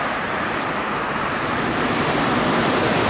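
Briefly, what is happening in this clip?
Road traffic noise.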